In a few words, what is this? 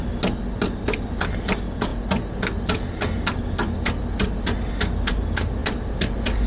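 rolling pin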